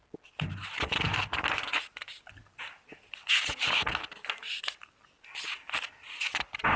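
Pages of a paper textbook being turned by hand: about four bursts of rustling, flapping paper with small clicks.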